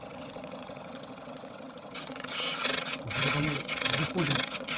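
A drill bit being sharpened in a Sturm BG6017S electric drill sharpener: the steel bit grinding against the abrasive stone, a harsh rasping grind that starts suddenly about one and a half seconds in and pulses as the bit is turned in its guide hole.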